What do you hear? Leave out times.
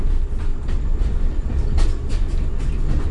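Steady low rumble of a moving passenger train, heard from inside a coach. The wheels run on the track with scattered clicks and knocks.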